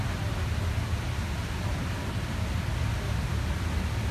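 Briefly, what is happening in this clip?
Steady loud rushing of a frigate's churned-up stern wake while the ship is under way at speed, with a heavy low rumble beneath it.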